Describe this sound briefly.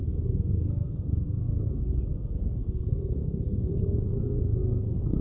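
Yamaha Aerox 155 scooter's single-cylinder four-stroke engine and exhaust, heard from the rider's seat, running and repeatedly opening up and easing off, its pitch rising and falling several times.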